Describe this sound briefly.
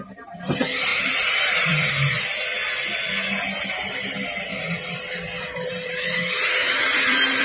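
Small handheld rotary tool with a felt polishing wheel running with a high-pitched whine, polishing a circular saw's armature commutator.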